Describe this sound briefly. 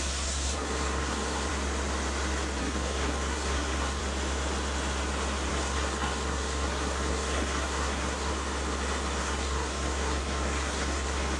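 Steady, loud drone of a C-130's Allison T56 turboprop engines and propellers, heard from inside the aircraft in cruise.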